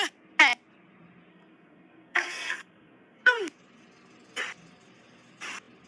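A few short wordless vocal sounds, two of them brief calls falling in pitch and one a breathy burst, separated by quiet gaps.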